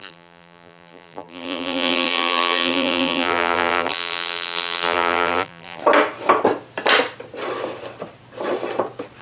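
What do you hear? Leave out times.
Woodworking power-drill sounds: a longer drill run early on, a string of knocks as wooden parts are handled.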